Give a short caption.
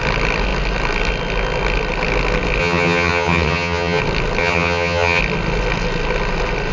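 Bell 412 helicopter in flight, heard from a camera on its tail boom: the twin turboshaft engines and four-blade main rotor make a loud, steady noise, with a constant low rumble under a steady turbine whine.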